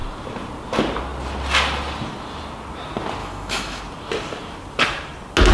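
Scattered light knocks from a large perforated stainless-steel false bottom being handled, with one loud, heavy thump a little before the end.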